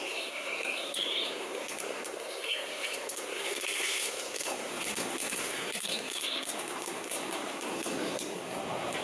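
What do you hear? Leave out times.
Small wood fire crackling with scattered sharp pops, and birds chirping faintly.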